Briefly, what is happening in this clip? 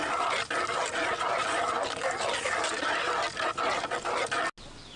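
Cooking utensils knocking and scraping against metal pots.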